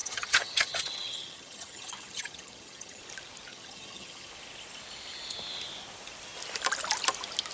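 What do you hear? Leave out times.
Water splashing and slapping as a large hooked catfish thrashes at the surface while being brought alongside.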